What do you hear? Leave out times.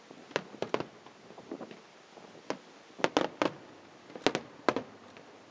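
Aerial firework shells bursting.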